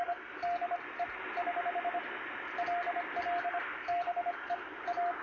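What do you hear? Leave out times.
Morse code (CW) on a shortwave receiver: a single steady tone keyed on and off in rapid dots and dashes, half-buried in a continuous wash of static and hiss. The code spells out English plain-language text.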